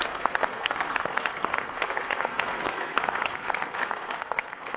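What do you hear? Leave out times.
Audience applauding.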